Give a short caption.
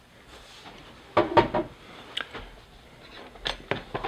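Clicks and knocks of a laptop's plastic chassis being handled and turned over on a wooden desk.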